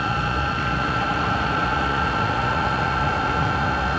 Milano Porta Vittoria - Train coming into the underground station of Porta Vittoria
Warning: start with a low volume. The trains passing through this station seem like they become noisier every day. Recorded with a Zoom H6 Handy Recorder, XY 90° capsule.
Lombardia, Italia